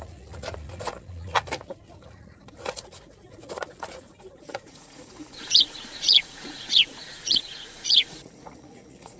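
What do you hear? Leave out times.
A knife cuts through raw potatoes onto a plastic cutting board in a series of sharp knocks.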